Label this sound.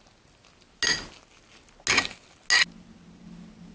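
spoon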